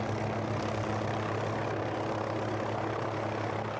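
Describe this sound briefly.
Helicopter running.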